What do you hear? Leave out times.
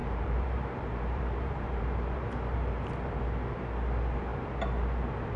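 Steady low background rumble of room noise.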